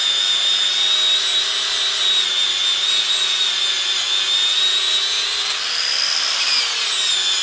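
Angle grinder with a wire wheel running at speed, wire-brushing glue residue off a steel file-guide piece. It is a loud, steady, high whine that starts abruptly, and its pitch dips near the end.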